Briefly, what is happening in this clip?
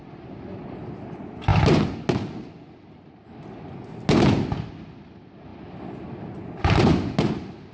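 Aerial fireworks shells bursting in a steady sequence.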